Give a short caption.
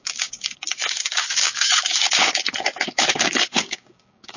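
Trading cards and their paper packaging being handled by hand: scattered light flicks and rustles.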